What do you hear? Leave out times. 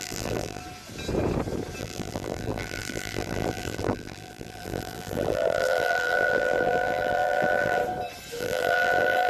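Narrow-gauge steam locomotive Klondike Kate getting under way with hissing steam.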